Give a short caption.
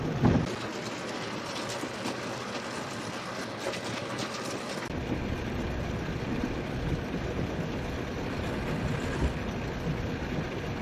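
Potato-handling machinery running with a steady rattling noise as cut seed potatoes are loaded into a potato planter.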